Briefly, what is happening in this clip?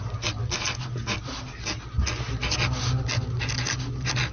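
Cardboard being handled: many short, irregular rubbing and scraping clicks.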